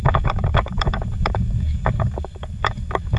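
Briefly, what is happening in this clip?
A vehicle driving fast over a rocky dirt trail, heard from inside the cab: a steady low rumble from the tyres and body, with frequent sharp knocks and rattles as it jolts over rocks.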